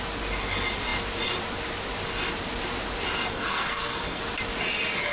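Height gauge sliding over a surface plate while its carbide-tipped scriber scratches lines into a copper tube blackened with permanent marker. It makes a series of faint scraping strokes, with a sharp click nearly four and a half seconds in.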